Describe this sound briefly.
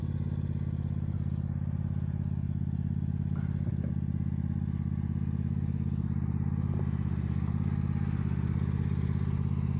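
Toro zero-turn riding mower's engine running steadily as the mower is driven over grass.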